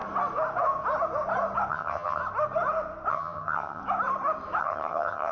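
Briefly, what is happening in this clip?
Several hunting laikas barking fast and without pause, their barks overlapping, as they bay a bear.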